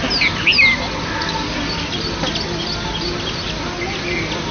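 Small birds chirping: a few quick, falling chirps in the first second, then fainter scattered calls.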